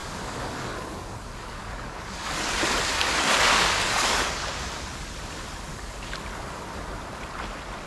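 Small waves washing onto a sandy shore. One hiss of surf swells up and peaks about three and a half seconds in, then fades, over a steady low rumble.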